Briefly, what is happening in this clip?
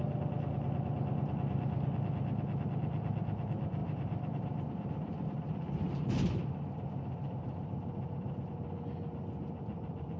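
Cabin drone of a 2009 Granbird Sunshine coach on the move: its Powertec 425 PS inline-six turbodiesel and road noise, a steady low hum.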